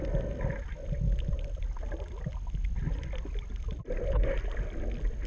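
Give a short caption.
Muffled underwater sound picked up by a submerged camera: a steady low rumble of moving water, with scattered knocks.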